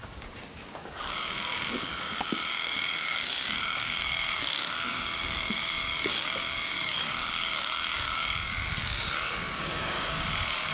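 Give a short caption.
Electric cattle clippers running with a steady high whine while trimming a cow's tail switch, the pitch wobbling slightly as the blades work through the hair.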